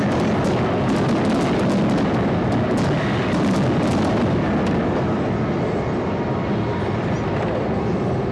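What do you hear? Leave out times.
A professional fireworks display in full barrage: aerial shells bursting one after another, their booms and sharp crackles merging into a loud, continuous din.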